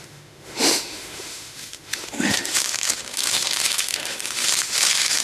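Close rustling and crackling on a body-worn wireless microphone as the wearer moves about, dense and irregular from about one and a half seconds in, after a brief rush of noise about half a second in.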